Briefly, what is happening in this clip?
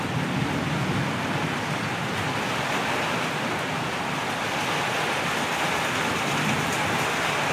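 Heavy thunderstorm rain, a steady hiss throughout.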